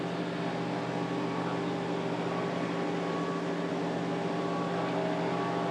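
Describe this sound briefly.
Steady machine hum, several fixed tones over an even hiss, holding unchanged throughout.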